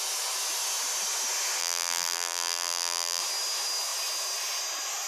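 Corded electric drill spinning a wheel attachment against the roof edge of a VW bus, grinding Bondo body filler off the rusted steel. It makes a steady hissing grind with a thin high whine running through it.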